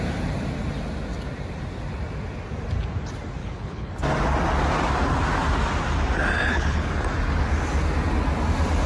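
Outdoor town-street ambience: a steady hum of road traffic with low rumble, getting louder and fuller about three and a half seconds in.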